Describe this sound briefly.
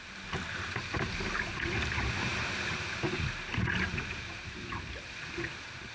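Sea kayak being paddled through a sea cave: paddle strokes splashing and water lapping and sloshing against the hull, with scattered sharp splashes and knocks.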